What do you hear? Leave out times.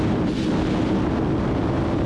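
Yamaha sport motorcycle's engine running at road speed under heavy wind rush on the microphone.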